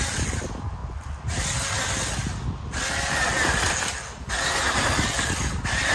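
Battery-powered 24-volt mini chainsaw run in short bursts, about five, with brief pauses between, as its chain cuts through thin maple shoots. The motor's whine wavers in pitch as the chain bites.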